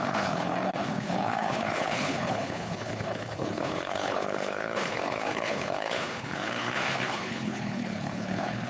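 Quad bike (ATV) engines running hard and revving up and down.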